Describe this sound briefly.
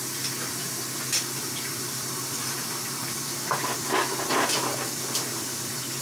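Cookware being handled.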